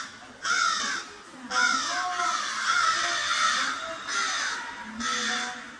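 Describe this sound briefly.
A bird calling over and over.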